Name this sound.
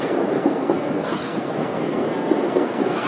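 train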